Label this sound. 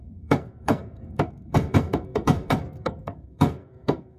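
hammer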